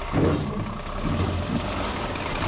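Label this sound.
truck engine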